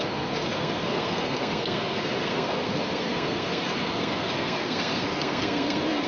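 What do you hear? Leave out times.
Steady rain falling on a river surface, an even hiss.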